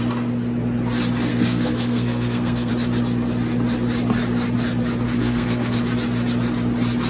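Cloth rag rubbing dark wax back off a painted book cover in quick repeated strokes, over a steady low hum.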